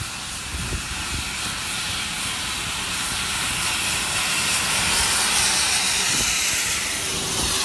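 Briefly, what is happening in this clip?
Steam locomotive letting off steam.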